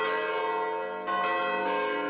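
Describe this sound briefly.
Three swinging church bells of 900, 500 and 350 kg, tuned to F, A-sharp and C and cast at the Mała Panew foundry in Ozimek, ringing together in an open steel bell tower.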